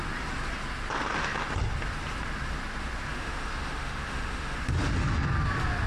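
Aerial fireworks shells bursting: sharp bangs at the start and about one and a half seconds in, with crackling between them, then the loudest bang about four and a half seconds in, rumbling for about a second, and another bang shortly after.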